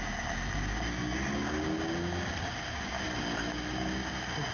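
Miniature 7¼-inch gauge steam locomotive venting steam with a steady hiss over a low rumble.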